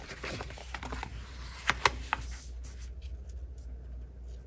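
Paper handling: sticker sheets and sticker-book pages rustling and scraping, with a few sharp ticks about two seconds in, over a low steady hum.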